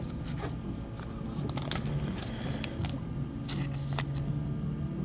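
Trading cards handled and flipped through by hand: faint scattered clicks and rustles of card stock sliding against card stock.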